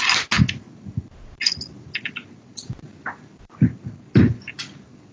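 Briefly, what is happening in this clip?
Irregular light clicks, taps and brief clatter, as of small objects being handled on a desk.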